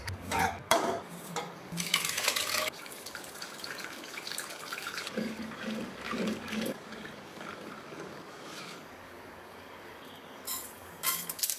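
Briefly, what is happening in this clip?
Kitchen cooking sounds around an aluminium pressure cooker on a gas stove.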